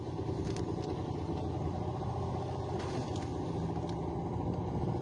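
A small fishing boat's engine running steadily, a low rumble, with a few faint knocks.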